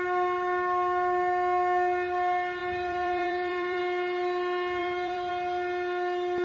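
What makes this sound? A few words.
horn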